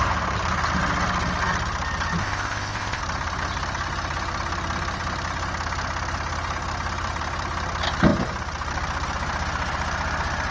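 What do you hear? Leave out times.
Tractor engine running steadily, with a few sharp knocks.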